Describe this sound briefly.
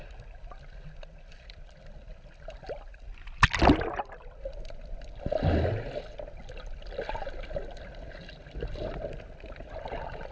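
Muffled water gurgling and sloshing, heard through a GoPro held underwater, swelling and fading.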